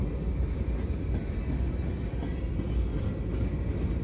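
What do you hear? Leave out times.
Mixed freight train's cars rolling steadily past on the near track: a continuous rumble of steel wheels on rail, with quick repeated clicks of the wheels over the rail joints.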